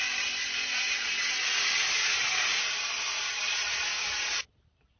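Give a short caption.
DeWalt 20V cordless circular saw with a masonry blade cutting through stucco and its wire lath: the motor's whine drops as the blade bites in.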